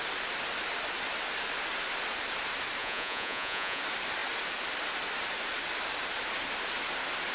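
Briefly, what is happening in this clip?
Water pouring down a rocky, stepped waterfall: a steady, even rushing.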